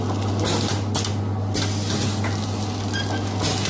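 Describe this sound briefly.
Automatic vertical tea-pouch packing machine running.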